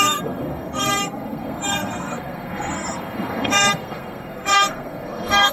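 Metal detector giving short, pitched beeps about once a second, some strong and some faint, as its coil sweeps back and forth over the beach sand, over a steady hiss of surf. The beeps are the detector's signals from small targets or mineralized sand.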